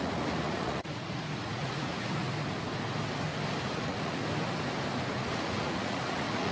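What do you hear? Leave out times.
River rapids rushing steadily over rock ledges: a continuous, even roar of white water, with two brief dips in level.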